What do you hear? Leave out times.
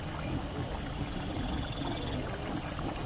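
Night forest ambience beside a small stream: a steady faint trickle of water.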